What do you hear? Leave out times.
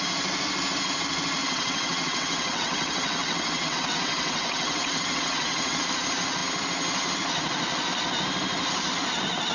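Bosch GSB 185-LI 18 V brushless cordless drill in low gear, boring a 40 mm hole in wood with a spade bit, larger than the drill's rated 35 mm maximum.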